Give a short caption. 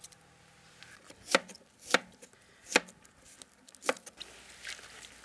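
A single sharp snip of harvesting shears cutting an asparagus spear.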